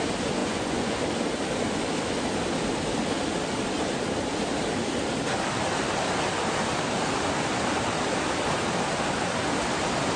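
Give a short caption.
Swollen, muddy stream rushing over rocks and small cascades.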